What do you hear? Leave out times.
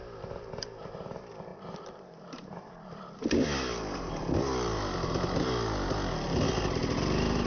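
KTM 380 EXC two-stroke single-cylinder enduro engine pulling a steep, rough climb, the revs rising and falling with the throttle.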